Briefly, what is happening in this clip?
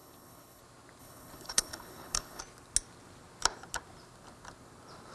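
A hand wrench clicking and clinking on motorcycle handlebar clamp bolts as they are tightened: a scattering of single sharp metal clicks with light scrapes between them.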